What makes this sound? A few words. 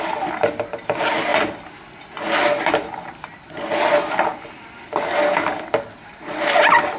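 spoon stirring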